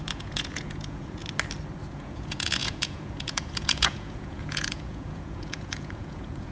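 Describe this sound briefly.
Scattered small clicks and scrapes of hard plastic parts of an anime figure being handled and worked loose by hand, over a steady low hum.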